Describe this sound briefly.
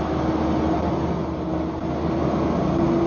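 Light diesel trucks' engines labouring up a steep hairpin climb.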